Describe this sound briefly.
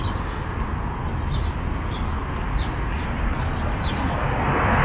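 Street traffic.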